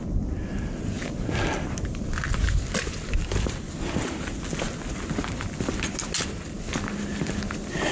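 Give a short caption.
Footsteps on a stone-paved walkway with a camera held in hand: irregular scuffs and clicks.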